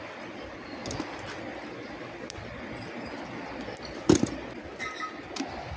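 Sand being worked in a steel casting drum with a metal scoop: a single sharp knock about three and a half seconds in over a low background, with a bird calling.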